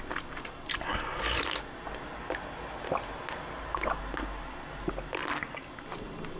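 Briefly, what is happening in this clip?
Close-miked eating of cold buckwheat noodles in broth and dumplings.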